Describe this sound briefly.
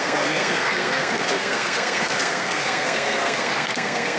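River water rushing steadily over shallow rapids.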